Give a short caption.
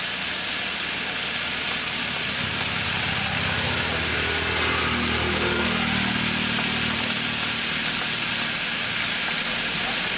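Chicken pieces frying in a large iron wok with a steady sizzle, stirred with a long steel ladle.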